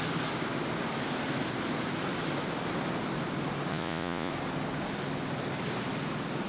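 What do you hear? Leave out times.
Outboard boat engines running over the wash of water and wakes, with wind on the microphone.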